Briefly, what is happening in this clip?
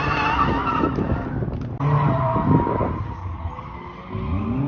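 Nissan 240SX drift car's engine revving up and down while its tyres squeal through a slide.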